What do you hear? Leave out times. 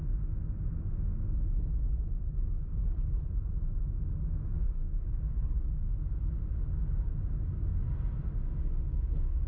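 Steady low rumble of road vehicles, with a faint even hum above it.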